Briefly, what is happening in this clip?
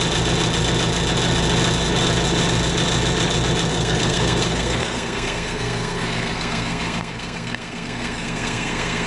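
A 3-ton Nordyne heat pump's outdoor unit running: the steady hum of its compressor and condenser fan.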